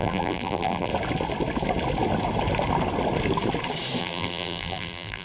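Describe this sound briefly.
Scuba regulator breathing heard underwater: long bubbling exhales alternating with short hissing inhales, about four breaths.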